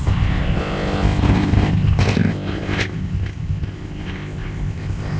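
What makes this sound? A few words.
dirt bike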